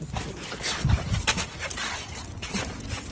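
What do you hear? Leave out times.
Miniature Schnauzer puppies playing together: panting, snuffling and scuffling with a few short whines.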